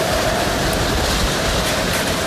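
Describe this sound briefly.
Hurricane eyewall wind blowing hard and steadily.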